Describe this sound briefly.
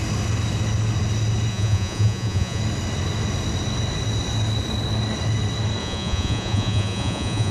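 Steam train hauled by C&O 1309, a 2-6-6-2 articulated steam locomotive, rolling past: a steady low rumble from the locomotive and cars, with several high, held squeals from the wheels.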